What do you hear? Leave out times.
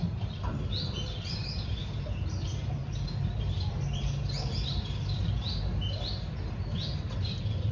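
Finch chirping.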